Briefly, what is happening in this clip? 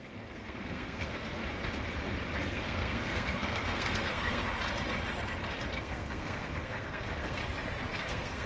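A train running on the rails.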